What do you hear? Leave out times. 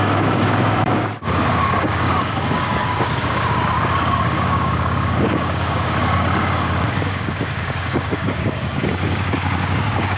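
Ducati Scrambler motorcycle's L-twin engine running steadily while ridden on a rough off-road track.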